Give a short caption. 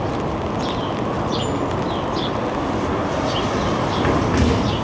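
City street traffic noise.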